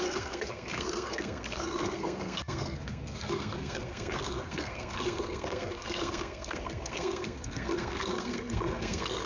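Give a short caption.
A goat being milked by hand: short squirts of milk hitting a plastic bucket again and again, in a quick, even rhythm.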